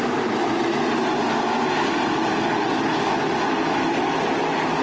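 Field of 305 sprint cars' V8 engines racing around the dirt oval, heard from across the track as a steady drone of many engines at once.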